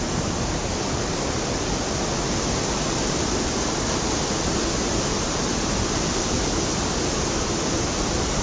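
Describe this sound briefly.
Steady rush of water flowing down the Cheonggyecheon stream's stone channel: an even, unbroken noise.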